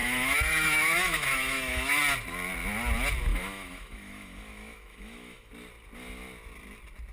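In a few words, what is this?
dirt bike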